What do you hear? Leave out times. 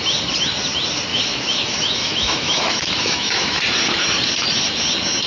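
Insects calling in the open: a steady high pulsing trill throughout.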